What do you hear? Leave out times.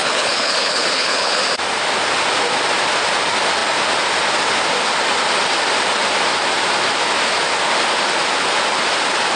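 River rapids rushing over rock ledges.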